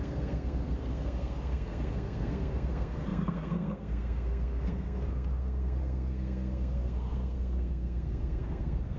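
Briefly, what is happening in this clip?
Caterpillar 320D2 L excavator's diesel engine running steadily as the machine digs and swings through gravel.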